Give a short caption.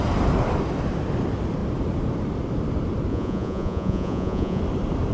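Ocean surf breaking and washing up a sandy beach.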